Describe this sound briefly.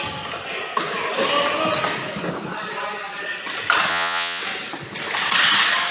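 Ball hockey play on a gym's hardwood floor: sharp clacks of sticks striking the ball and the floor, echoing through the large hall.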